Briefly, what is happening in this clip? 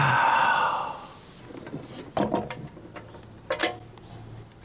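Metal-on-metal work on a lawnmower.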